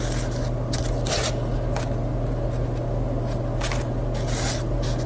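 Painted index cards being handled: a few short rustles and scrapes of card stock sliding against other cards and the table, over a steady low hum.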